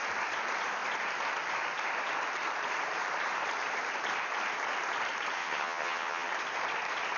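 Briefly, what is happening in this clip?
Steady, continuous applause from a concert audience, with the choir on stage clapping along.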